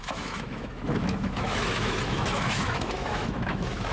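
A long-handled hoe and a push broom scraping over a truck's bed, dragging split coconut halves so they clatter and knock together; scattered sharp knocks stand out over the steady scraping.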